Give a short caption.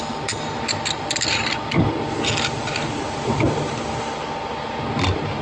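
Steady machine hum in a machine shop.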